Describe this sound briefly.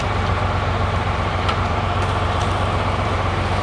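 John Deere tractor's diesel engine running steadily under load while it drags a hung-up tree down, with a few faint clicks over it.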